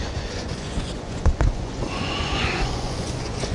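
Neodymium fishing magnet on a rope being hauled through shallow stream water, with rustling and splashing; a single knock near the middle and a louder rush of noise a little past halfway.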